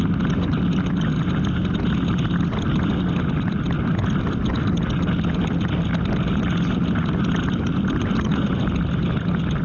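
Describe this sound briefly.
Steady driving noise of a vehicle at highway speed: a low, unbroken engine drone with road and wind rush over it.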